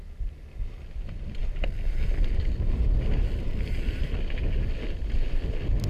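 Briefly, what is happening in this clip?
Wind rushing over the action camera's microphone, with tyre noise from a downhill mountain bike rolling fast on a gravel trail.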